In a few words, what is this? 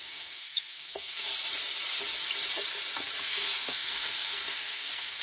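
frying food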